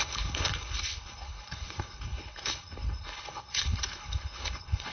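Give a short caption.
Britax B-Ready stroller's seat latches and frame clicking as the lower seat is worked loose by hand.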